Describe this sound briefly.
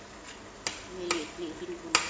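A spoon knocking against the sides of a stainless steel stockpot while stirring ground meat.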